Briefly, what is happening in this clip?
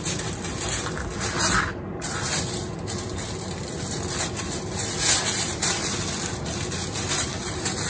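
Aluminium foil crinkling and rustling in irregular bursts as it is folded and creased by hand, its ends pinched shut.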